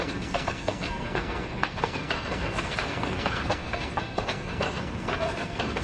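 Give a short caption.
Freight train of covered hopper cars rolling steadily past close by: a continuous rumble and rattle with frequent wheel clacks over the rail joints.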